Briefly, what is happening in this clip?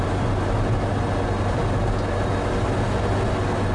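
A 1970 Volkswagen Transporter van cruising steadily in third gear at about 45–50 mph, heard from inside the cabin: engine and road noise make an even drone with a constant low hum.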